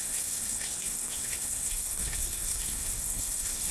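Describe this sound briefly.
Rainstick with its pellets trickling down inside the tube: a faint, steady patter of many tiny clicks, like light rain.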